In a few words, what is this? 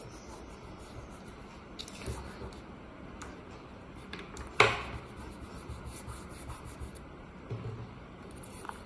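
rubbing on paper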